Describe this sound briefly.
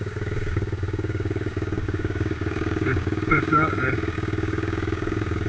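Stomp pit bike's single-cylinder four-stroke engine idling steadily.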